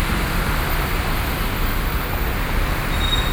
Linsen N. Rd., Taipei City - walking on the road
walking on the road, Through a variety of different shops, Walking towards the south direction
Please turn up the volume a little
Binaural recordings, Sony PCM D100 + Soundman OKM II